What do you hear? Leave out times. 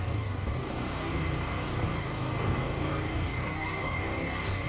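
ATV engine running steadily while under way, heard from a camera on the handlebars, with a thin steady whine over it.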